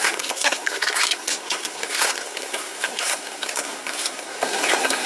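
Plastic IV fluid bags rustling and crinkling as they are handled and packed into a plastic storage drawer, with many small taps and knocks, busier near the end.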